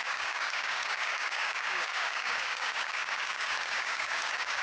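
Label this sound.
applause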